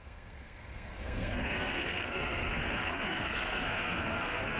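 Shinkansen bullet train passing close by at speed. A rushing noise of air and wheels grows and turns loud about one and a half seconds in, then holds steady.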